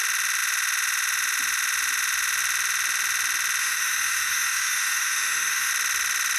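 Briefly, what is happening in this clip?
Nikon Z8 firing a continuous high-speed burst.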